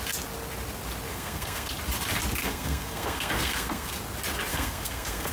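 Heavy firewood log rounds knocking and thumping as they are rolled and shifted on a horse trailer's floor, heard at a distance as scattered knocks with a few heavier thumps near the middle.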